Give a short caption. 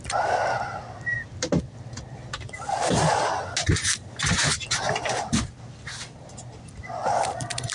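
Irregular light clicks, knocks and short rustles of objects being handled and moved about.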